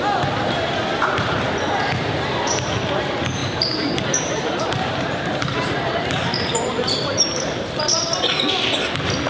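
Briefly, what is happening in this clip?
A basketball being dribbled and bouncing on a hardwood gym floor during play.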